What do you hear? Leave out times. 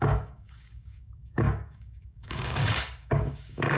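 Oracle card deck being shuffled by hand.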